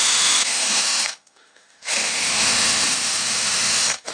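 Cordless drill boring into a bentwood chair rail, trying to drill out a pin nail embedded in the wood. The drill runs steadily, stops just over a second in, then runs again for about two seconds before cutting off.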